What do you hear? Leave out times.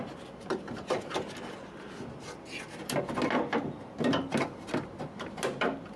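Hard plastic air-intake and air-box parts in a car engine bay being handled by hand.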